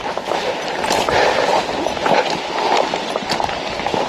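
Footsteps of people walking along a paved road, with irregular light taps and clicks over a steady hiss.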